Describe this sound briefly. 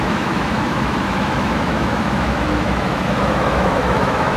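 Steady room background noise, a low hum under an even hiss.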